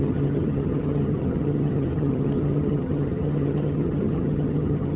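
Airbus A321 jet airliner cabin noise in cruise: a steady, low, even roar of engines and airflow heard from inside the cabin.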